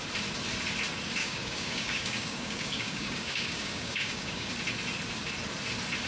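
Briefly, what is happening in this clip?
Chicken frying in a pan on the stove.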